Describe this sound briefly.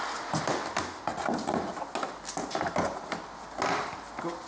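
Plastic engine cover being set over a 2.0 HDI diesel engine and pressed down onto its mounts: a string of irregular knocks and clicks.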